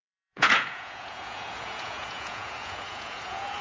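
Silence, then a single sharp, loud crack of an impact a little over half a second in, followed by a steady hiss of outdoor background noise with faint voices near the end.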